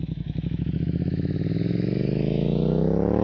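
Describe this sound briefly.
Triumph Thruxton R's 1200 cc parallel-twin engine through a cat-deleted 2-inch two-into-one exhaust with a Meerkat muffler. It runs loud near the microphone.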